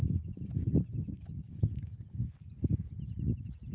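Irregular low rumbling and dull knocks, with small birds chirping overhead and a rapid trill heard twice, early on and again near the end.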